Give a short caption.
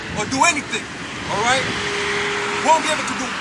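A passing motor vehicle's engine accelerating through its gears.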